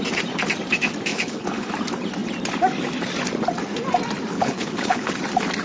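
Yoked bullocks' hooves and a plough squelching and splashing through a flooded, muddy paddy field as the team walks. From about halfway in, short high chirps repeat about twice a second over the splashing.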